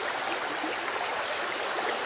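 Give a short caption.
Forest stream flowing over rocks in small cascades: a steady, even rush of water.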